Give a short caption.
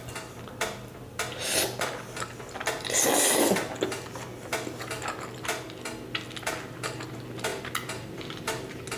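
An old electric grill clicking over and over, with chopsticks tapping on a ceramic bowl and noodles being eaten.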